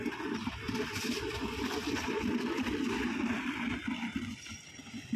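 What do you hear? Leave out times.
A rubber tyre dragged on a rope across a dirt ground, giving a rough, grainy scrape.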